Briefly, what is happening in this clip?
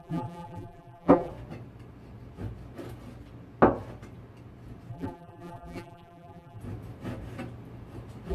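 A dull Chinese cleaver chopping pork belly on a plastic cutting board.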